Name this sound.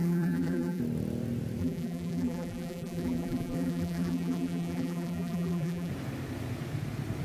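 vehicle engine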